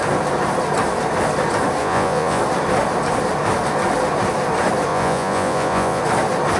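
Running footfalls pounding a motorised treadmill's belt in a quick, even rhythm, over the steady hum of the treadmill's motor and belt.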